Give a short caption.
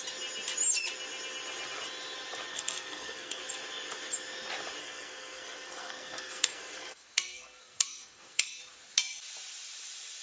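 Metal tools knocking, scraping and clinking against the rusty parts of a scrapped 1115 single-cylinder diesel engine as it is taken apart.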